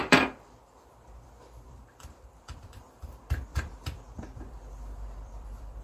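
Kitchen handling sounds as a cut lemon half is rubbed over an oven-roasted corn cob on a ceramic plate: two sharp taps just after the start, scattered soft clicks, and a low steady rubbing rumble from about halfway.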